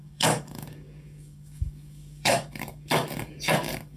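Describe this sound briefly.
A plastic squeeze bottle of sauce is handled and squeezed over chicken fillets, giving a series of short, sharp clicks and pops.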